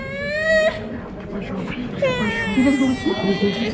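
Baby crying: a short rising wail in the first second, then a longer wail from about two seconds in.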